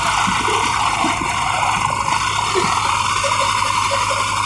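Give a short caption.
New Holland 3630 tractor's three-cylinder diesel engine running hard under load as the tractor tries to climb out of a trench. A steady, unbroken engine noise with a low hum beneath it.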